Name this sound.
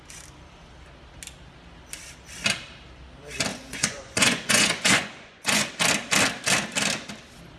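cordless drill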